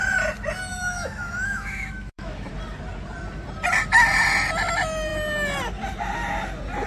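Several different roosters crowing one after another, each crow cut off abruptly by a splice. The loudest, longest crow comes about three and a half seconds in and lasts about two seconds, its end drawn out and falling in pitch.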